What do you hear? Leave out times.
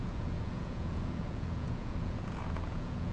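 Steady low hum of background machinery.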